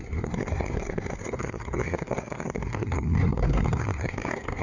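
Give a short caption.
Nordic skate blades gliding and scraping over snow-dusted natural lake ice: a dense, gritty crackle like rain on a surface.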